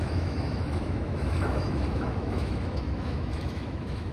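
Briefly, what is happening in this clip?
Heavy cargo-handling machinery in a ship's hold during discharge of iron ore: a continuous low mechanical rumble with scattered metallic knocks.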